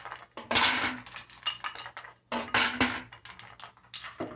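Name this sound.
dishes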